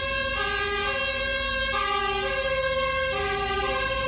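Fire engine's two-tone siren, alternating between a high and a low note, each held for under a second, over a low engine and traffic rumble.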